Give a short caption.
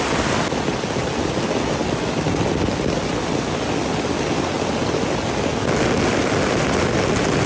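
Heavy rain pouring steadily onto a dirt path and foliage.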